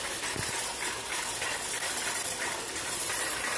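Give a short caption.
A metal shopping cart being pushed along, its wheels rolling and its wire basket rattling steadily.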